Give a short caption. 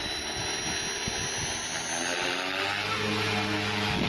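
Walkera V450D03 electric RC helicopter spooling up: the whine of its brushless outrunner motor rises steadily in pitch as the rotor gains speed.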